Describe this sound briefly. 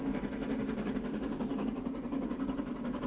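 Narrow-gauge steam train running on the rails.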